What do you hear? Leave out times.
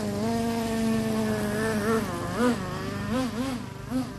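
Traxxas Nitro Slash RC truck's small nitro engine buzzing while it drives during engine break-in. Its pitch rises and falls again and again with the throttle.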